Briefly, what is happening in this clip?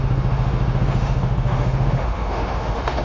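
Large trail motorcycle engine running under load on a rough dirt track.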